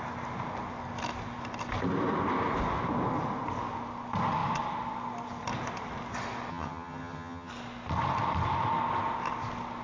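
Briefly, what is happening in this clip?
Racquetball being struck and hitting the court walls.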